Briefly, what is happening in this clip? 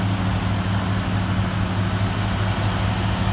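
1977 Ford Bronco's 302 V8 idling steadily just after a cold start.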